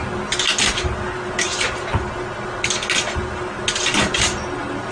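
A small dog's claws scratching and scraping at a wooden kitchen cabinet as it paws at it, in about six short scratchy bursts roughly a second apart.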